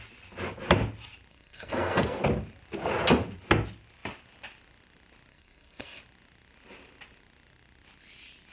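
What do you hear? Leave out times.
Wooden drawers on metal ball-bearing slides being pulled open and pushed shut, with knocks as the drawer fronts close against the cabinet, rubbing slides, and a run of quick, even clicks earlier on.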